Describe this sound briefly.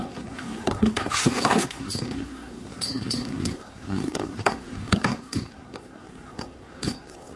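Two L-Drago Beyblade spinning tops, a Hasbro Hyperblade and a Takara Tomy 4D-system top, both on Final Survive tips, whirring on a clear plastic stadium floor. Sharp clacks come as they strike.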